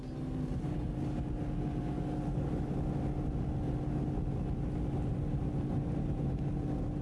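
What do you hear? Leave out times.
Outboard motor of a Ranger bass boat running across open water: a steady engine drone over a rushing noise.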